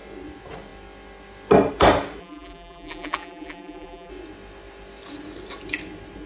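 An egg knocked twice against the rim of a drinking glass to crack it: two sharp knocks close together about one and a half seconds in, then a few small clicks as the shell is pulled apart.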